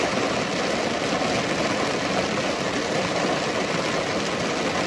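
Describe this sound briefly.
Steady, gentle rain falling, an even wash of drops with no breaks or changes.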